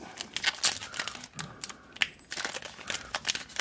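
Trading card pack wrapper being torn open and crinkled by hand: a run of irregular crackles and small rips.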